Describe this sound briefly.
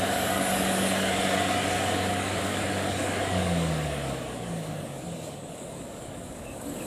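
Kubota DC70 tracked combine harvester's diesel engine running hard as the machine works through deep mud.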